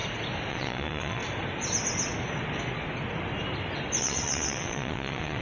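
Steady outdoor background hiss with a bird repeating a short, fast high trill about every two seconds, three times.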